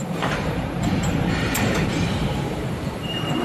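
Metal clinks and scraping as spacers and roller parts are handled on the shafts of a roll forming machine, over a steady low rumble, with a couple of sharp clicks and a thin high tone coming in near the end.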